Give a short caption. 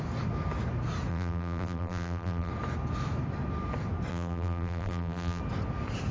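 Quick, rhythmic hard exhales and feet landing from repeated jump squats, over a steady low rumble of traffic.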